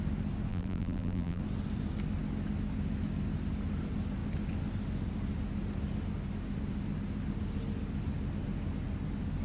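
A steady low motor hum, even in level with no changes, with a thin steady high tone above it.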